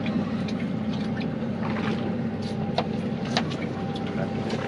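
Yamaha outboard motor idling steadily, a constant low hum with a faint steady tone, with a few light clicks and taps scattered over it.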